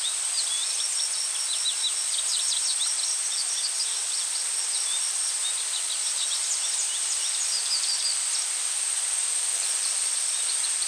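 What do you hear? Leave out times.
Forest ambience: small birds singing in rapid trills of short high notes, over a steady high hiss and a constant thin high whine.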